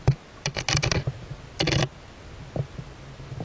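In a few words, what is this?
underwater knocks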